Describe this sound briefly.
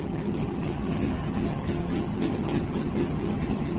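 Arena ambience at a basketball game.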